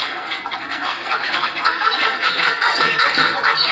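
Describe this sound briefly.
Chukar partridges calling in a fast, unbroken run of repeated notes.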